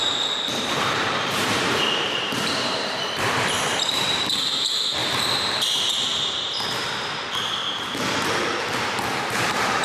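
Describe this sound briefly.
Basketball being dribbled on a hardwood gym floor, with sneakers squeaking against the boards in short high squeals as players cut and change direction.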